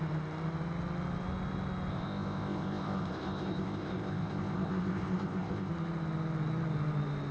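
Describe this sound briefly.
Motors and propellers of a 450-size quadcopter, recorded from its own onboard camera.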